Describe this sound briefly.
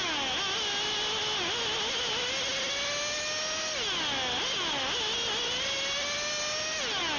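Racing kart engine at full race pace.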